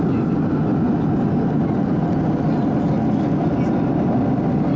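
Steady cabin noise of a Boeing 737-800 in cruise: the even rush of air past the fuselage together with the hum of its CFM56 engines, heard from a window seat beside the wing. The level holds constant throughout.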